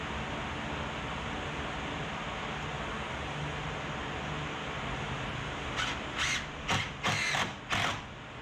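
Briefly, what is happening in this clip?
Power tools working pressure-treated lumber.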